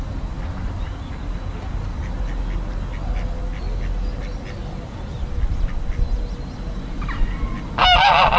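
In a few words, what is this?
goose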